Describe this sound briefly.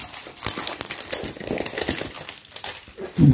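Crinkling and rustling as a diamond-painting canvas and its plastic packaging are handled and folded, a dense, crackly stream of small crackles.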